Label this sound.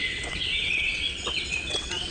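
birds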